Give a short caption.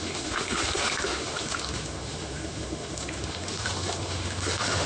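Small waves lapping and splashing against a rocky shoreline in uneven surges.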